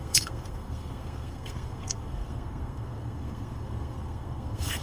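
Steady low rumble inside a car, with a sharp click about half a second in and a few fainter clicks later.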